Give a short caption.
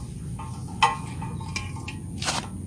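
Yamaha Byson motorcycle exhaust muffler and pipe clanking as it is handled and shifted on the ground: scattered metal knocks, several with a short ringing tone.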